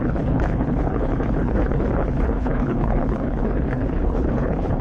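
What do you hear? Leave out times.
Wind buffeting the microphone of a camera mounted on a road bike at race speed: a loud, steady roar of noise, with the hiss of tyres on asphalt under it.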